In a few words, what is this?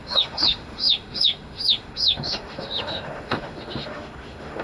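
chick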